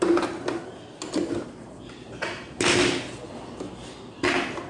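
Domestic electric sewing machine stitching in several short spurts, the longest about three seconds in, with light handling knocks between.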